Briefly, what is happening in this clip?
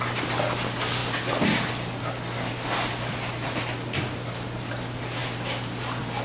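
Two small dogs scuffling with a toy in a wire dog crate: scattered light clicks and rustles.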